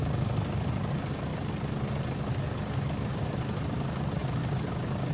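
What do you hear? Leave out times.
Helicopter turbine engine and rotor noise heard from on board.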